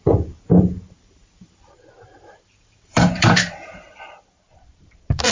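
Three sharp knocks about half a second apart, then a short clatter of knocks about three seconds later, and a quick run of clicks near the end.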